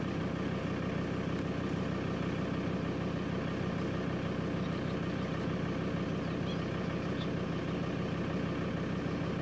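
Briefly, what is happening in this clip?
Vehicle engine idling steadily, heard from inside the car.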